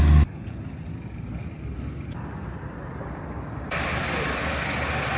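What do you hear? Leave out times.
Motor vehicle engines running and street traffic noise, in a string of short cuts.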